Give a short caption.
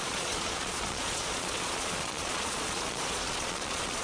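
A steady, even hiss like falling rain, with faint scattered ticks and no change in level.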